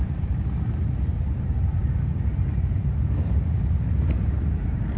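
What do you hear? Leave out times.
Motorcycle engines running in a steady, loud low rumble.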